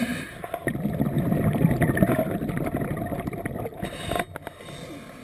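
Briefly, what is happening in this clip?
A scuba diver breathing through a regulator underwater.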